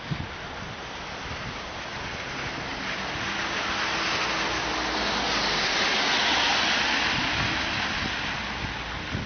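Car tyres hissing on a rain-soaked road as a vehicle passes, swelling to a peak about halfway through and then fading, with a few soft thumps.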